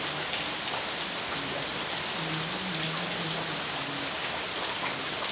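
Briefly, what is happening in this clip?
Steady rain falling, an even hiss with scattered drop clicks and a few sharper taps.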